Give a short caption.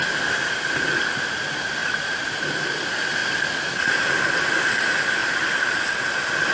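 Surf and shallow water washing over a coral reef flat, an even hiss with a steady high-pitched tone over it.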